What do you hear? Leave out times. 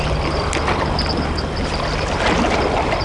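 Seawater washing and lapping against a breakwater, an uneven wash with some louder surges, over a thin steady high whine.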